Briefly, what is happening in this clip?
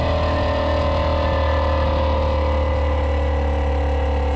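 Ford Shelby GT350's 5.2-litre flat-plane-crank V8 running through American Racing headers and an aftermarket exhaust at highway speed, its engine note sinking slowly as the car eases off.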